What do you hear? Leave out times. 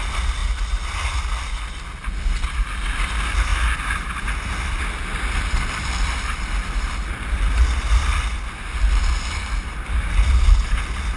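Skis hissing and scraping over groomed snow, the hiss swelling and fading with the turns, over a steady low rumble of wind on the microphone.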